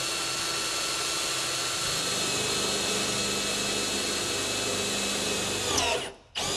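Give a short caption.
Cordless drill running at speed, drilling rivet holes up through a snowmobile's metal running board bracket and tunnel. It comes in several runs.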